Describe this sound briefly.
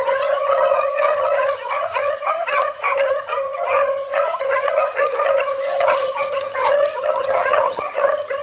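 A pack of beagles baying in chorus while running a rabbit, one overlapping call after another.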